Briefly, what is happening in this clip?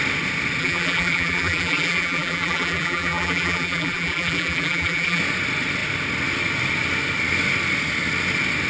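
Two-stroke engines of a line of vintage snowmobiles idling and running slowly together.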